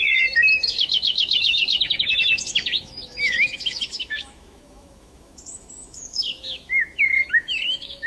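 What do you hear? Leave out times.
Birds chirping and singing.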